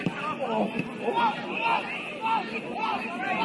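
Indistinct voices of players and spectators calling and talking at an outdoor football match, with a single sharp knock about two-thirds of half a second in.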